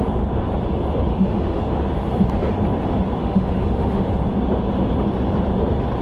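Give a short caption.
Passenger train running at speed, heard from aboard a carriage: a steady rumble of wheels on the rails with a faint steady hum and a few light knocks scattered through it.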